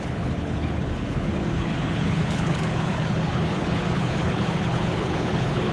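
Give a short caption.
Kubota SVL95 compact track loader's diesel engine running hard with its hydraulic CID 60-inch disc mulcher spinning, a loud steady machine drone.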